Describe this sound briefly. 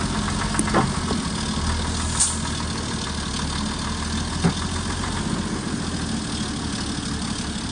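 FAP 4x4 truck's diesel engine running steadily at low revs as the loaded truck crawls along.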